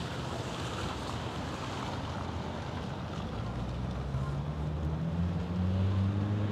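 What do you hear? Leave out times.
Steady rushing outdoor traffic noise.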